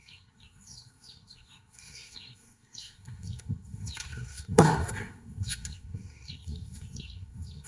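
One hard strike of a long metal bar on a thick door slab, about halfway through: a sharp crack that rings briefly. Small birds chirp throughout.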